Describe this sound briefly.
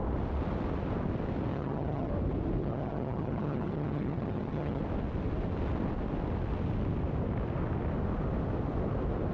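Steady wind rushing over a helmet camera's microphone as a skydiver descends under an open parachute.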